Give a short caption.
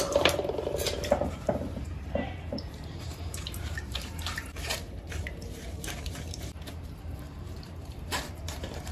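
Blended muskmelon-seed liquid dripping through a plastic mesh strainer into a glass tumbler, with scattered small clicks and taps of a spoon working the pulp in the strainer.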